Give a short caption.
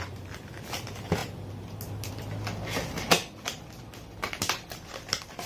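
Unboxing handling noise: a plastic accessory bag crinkling and rustling, with many small clicks and taps of parts and packaging.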